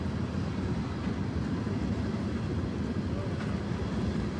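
Freight train of tank cars and covered hopper cars rolling past at speed, a steady rumble of steel wheels on the rails.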